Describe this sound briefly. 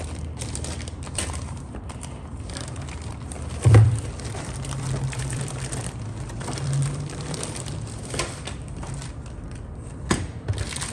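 Clear plastic bags of plastic model-kit sprues crinkling and crackling as they are handled and shifted in a cardboard kit box.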